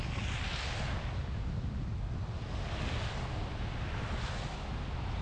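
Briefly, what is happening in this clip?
Wind buffeting the microphone as a loud, steady low rumble, with three swells of rushing hiss.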